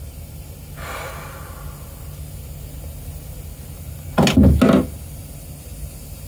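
A person's tired breathing: a soft breath about half a second in, then a loud, heavy exhale in two quick pushes a little past halfway, from heat and exhaustion.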